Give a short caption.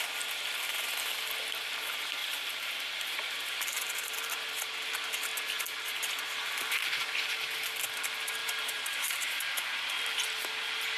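Water poured onto a campfire's hot embers and ash, hissing and sizzling steadily with scattered crackles as a stick stirs the wet ash: the fire being doused out.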